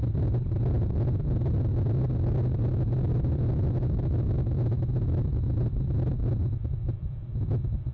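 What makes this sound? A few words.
rumble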